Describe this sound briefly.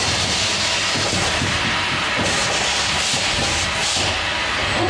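Automated pick-and-place sorting machine running, with a steady hiss and pneumatic grippers and conveyors clicking and clattering now and then. A short beep-like tone sounds a few times.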